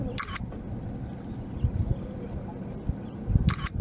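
Two short bursts of camera shutter clicking, one just after the start and one near the end, over a steady faint high-pitched tone and low rumble.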